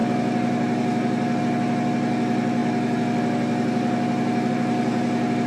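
Steady mechanical hum with a few held tones, unchanging: room tone from a running machine.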